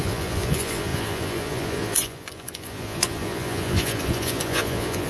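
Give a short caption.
Large knife blade shaving thin curls off a small wooden stick to make a feather stick: a run of short scraping clicks.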